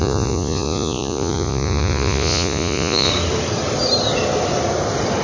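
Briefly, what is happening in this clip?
Outdoor garden ambience: birds chirping now and then over a steady high-pitched whine.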